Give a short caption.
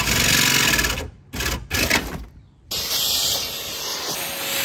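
Cordless jigsaw cutting through the Sprinter van's sheet-steel roof in loud bursts with short pauses between them.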